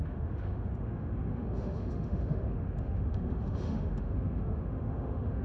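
Steady low outdoor rumble, with a few faint ticks in the middle.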